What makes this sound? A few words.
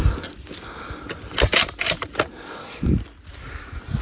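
gunshot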